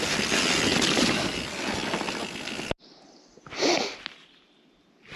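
Mountain bike riding down a rocky trail: a steady rushing rattle of tyres on stones and wind, which cuts off suddenly about halfway. Then it goes quiet, broken by two short sounds.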